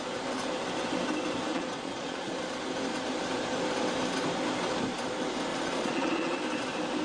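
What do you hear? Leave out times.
Metal lathe running while a sharp-pointed carbide tool bit takes a light cut of a few thousandths off a round bar as the carriage feeds along: a steady machine whir with the hiss of cutting.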